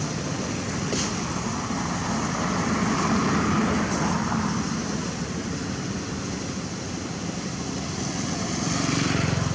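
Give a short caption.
Road traffic.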